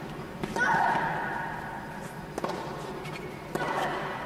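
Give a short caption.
Tennis rally on a hard court.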